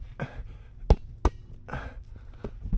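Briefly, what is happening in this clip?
Irregular thumps and slaps from bouncing on a trampoline mat and hitting a large inflatable rubber ball back and forth.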